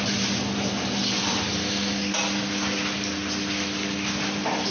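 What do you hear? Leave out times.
Several cats eating from food bowls.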